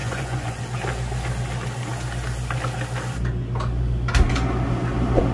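Water from a spray faucet running into a pan of whelks while gloved hands scrub and rattle the shells; the running water cuts off abruptly about three seconds in, followed by a few light knocks. A steady low hum runs underneath.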